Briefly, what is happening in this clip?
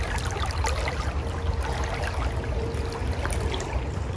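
Small shallow creek running over its bed, a steady trickling babble with many small splashes, over a low rumble.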